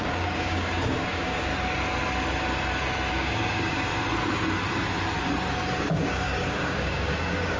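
Ecovacs Deebot N79S robot vacuum running steadily across a hard floor, with a light knock about half a second in and a sharper bump about five and a half seconds in as it drives into an obstacle at full speed. It does not slow down because its bumper sensor is broken.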